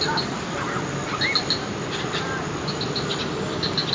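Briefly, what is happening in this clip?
Steady high-pitched insect drone, with short chirps scattered through it.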